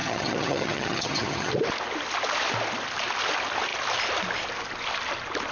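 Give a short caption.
Swimming-pool water splashing from a swimmer's strokes.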